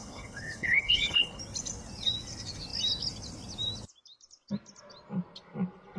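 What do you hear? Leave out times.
Birds chirping in short, rising calls, after the fading tail of a deep low sound.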